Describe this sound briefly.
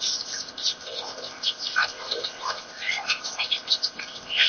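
Hot mustard oil crackling and spitting in a steel pot.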